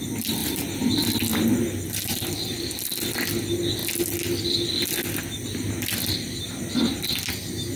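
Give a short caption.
A stream of urine splattering onto sandy ground: faint and uneven.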